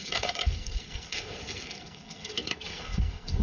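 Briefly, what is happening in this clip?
Hand-harvesting among cucumber vines: leaves and stems rustle, with a few sharp snaps and clicks as produce is picked and dropped into a plastic bowl.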